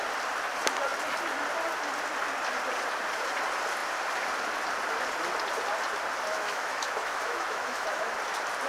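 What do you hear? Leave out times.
Heavy rain falling steadily on a street and roofs.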